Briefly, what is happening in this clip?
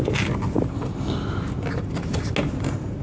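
Plastic tool-kit cover under a Kawasaki Vulcan 900's seat being handled and pressed down over a small amplifier.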